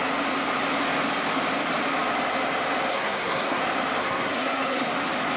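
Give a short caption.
Horizontal directional drilling rig's engine and hydraulics running steadily, with a thin high whine held above the engine noise.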